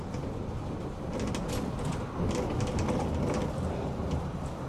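Tram running along the rails: a steady low rumble with irregular clicks and rattles.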